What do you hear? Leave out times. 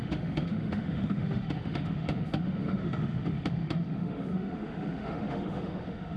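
Two GWR 4-6-0 steam locomotives, Modified Hall 7903 and King class 6023, double-heading a passenger train past under steam: a steady run of exhaust beats and running gear.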